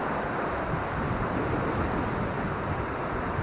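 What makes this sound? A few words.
ocean waves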